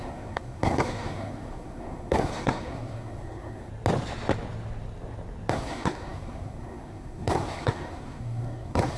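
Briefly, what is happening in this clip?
A fireworks display.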